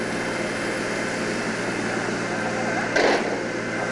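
Steady mechanical hum and hiss, with one short, loud burst of noise about three seconds in.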